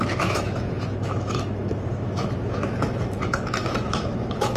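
Light clicks and crinkles of a cardboard box being handled, its flaps pressed and folded, with a few louder clicks at the start and near the end.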